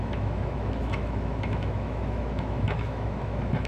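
A few scattered small clicks and taps of a metal key being worked into the plastic lock at the bottom of a terrarium's sliding glass doors.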